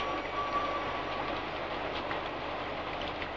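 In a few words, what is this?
rain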